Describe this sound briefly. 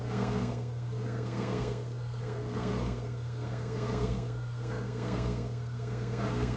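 Samsung dishwasher's drain pump running steadily after a cancelled cycle, pumping the tub water out through the drain hose into a bucket.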